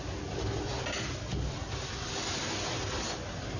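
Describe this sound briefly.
Irregular handling noises: sharp clicks, light taps and short rasps as a roll of white tape is unrolled and worked along an aluminium frame.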